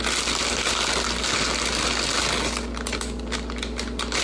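Plastic bag crinkling and rustling as it is handled by hand, an irregular run of crackles.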